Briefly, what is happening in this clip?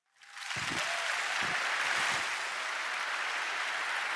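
Large audience applauding.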